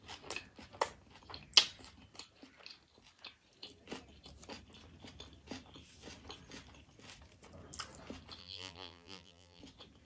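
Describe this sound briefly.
Close-miked eating sounds.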